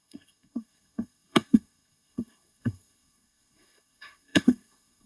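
About a dozen short, irregular clicks and taps of a computer mouse and keyboard, with a pause of about a second in the middle.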